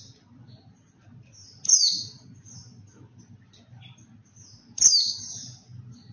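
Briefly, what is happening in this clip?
Female white-eye (pleci) calling.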